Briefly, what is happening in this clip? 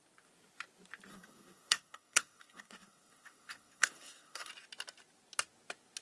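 Small screwdriver working on a plastic wall socket: scattered clicks, light plastic taps and small metallic ticks as screws are undone and the socket's casing is prised apart.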